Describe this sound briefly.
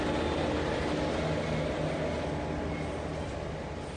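Passenger train hauled by a WAP-4 electric locomotive passing close by at speed: a dense rumble of wheels on rail.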